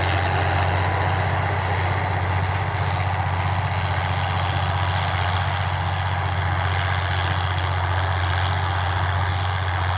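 Torpedo TD 90 tractor's diesel engine running steadily under load while pulling a 22-disc Quivogne disc harrow through tilled ground. It grows slightly fainter as the tractor moves away.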